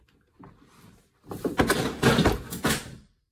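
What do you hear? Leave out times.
Household objects being handled.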